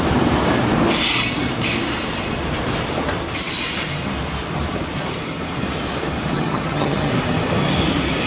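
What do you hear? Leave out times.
Long freight train rolling past, its wagons' wheels clattering steadily over the rails with short bursts of high-pitched wheel squeal.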